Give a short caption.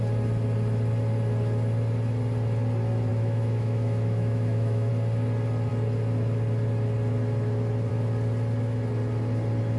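A combine harvester's engine running with a steady hum.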